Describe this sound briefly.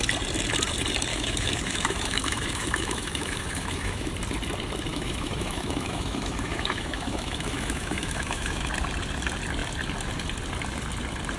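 A thin stream of water pouring steadily from a spout into a water-filled, hollowed-out log trough, trickling and splashing.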